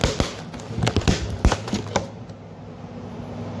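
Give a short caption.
Clear plastic clamshell salad container crackling and clicking as it is handled.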